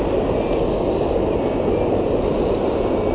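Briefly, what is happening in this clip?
Steady rush of flowing river water.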